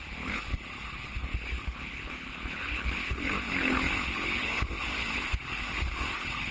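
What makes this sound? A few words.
dirt bike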